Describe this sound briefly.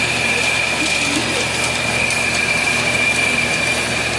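Fish feed pellet machinery running steadily, with a constant high whine over a low hum.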